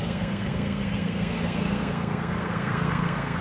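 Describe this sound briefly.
A road vehicle passing.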